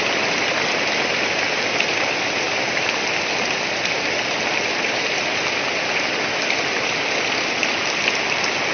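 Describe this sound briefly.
Heavy rain falling steadily on dense garden foliage, a constant hiss of rain with now and then a sharper drop ticking close by.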